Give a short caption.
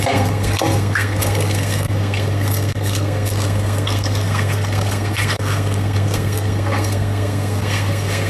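Knife filleting a European sea bass on a plastic cutting board: scattered sharp knocks of the blade and fish against the board.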